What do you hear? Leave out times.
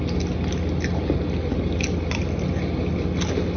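Close-up mouth sounds of a person eating creamy chicken Alfredo pasta off a spoon: wet chewing with many small smacks and clicks, and about four short louder mouth noises spread through. A steady low hum runs underneath.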